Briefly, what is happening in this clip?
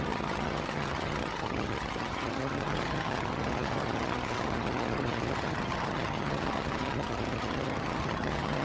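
The racing Ford Falcon's V8 running hard under a loud rush of wind on the bumper-mounted microphone, recorded at its limit.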